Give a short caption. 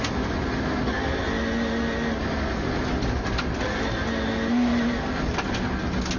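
Peugeot 306 rear-wheel-drive rally car engine at high revs on a gravel stage, heard from inside the cabin.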